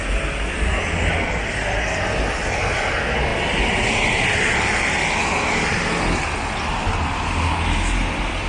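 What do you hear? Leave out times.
Town-centre road traffic on a wet road.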